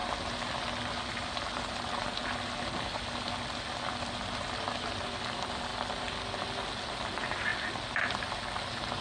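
Chicken gizzards and livers sizzling faintly in oil in a frying pan, a steady bubbling as the water has cooked off.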